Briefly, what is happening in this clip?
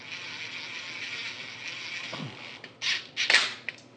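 Cordless DeWalt Atomic driver spinning T27 bolts into a snowblower's electric starter mounting.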